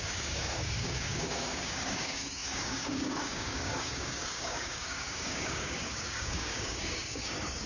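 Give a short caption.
Self-serve car wash pressure wand spraying water onto a car's body: a steady, loud hiss of high-pressure spray.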